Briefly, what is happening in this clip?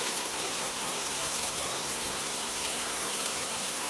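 Steady rain falling: an even hiss with fine scattered patter, unchanging throughout.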